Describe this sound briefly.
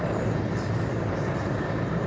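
Helicopters flying low overhead: steady rotor and engine noise with a low hum.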